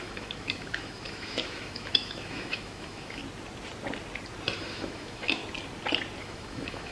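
A person chewing a mouthful of pulled pork sandwich in a soft sesame bun, mouth closed: faint, irregular mouth clicks and smacks.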